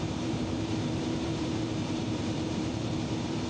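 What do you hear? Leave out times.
Steady, loud industrial machinery hum, with two low steady tones over a dense noise bed.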